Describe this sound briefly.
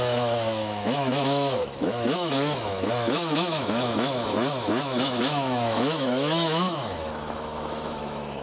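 Yamaha YZ125 two-stroke single-cylinder dirt bike engine being ridden.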